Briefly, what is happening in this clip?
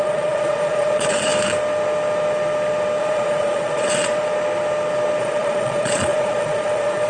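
Stick welding with a Lakoni 900-watt inverter welder: the arc crackles and sputters in irregular clicks and short hissing bursts over a steady high whine.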